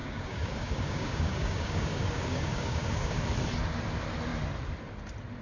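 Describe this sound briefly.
Lasko Power Plus box fan running on a new keyed replacement blade.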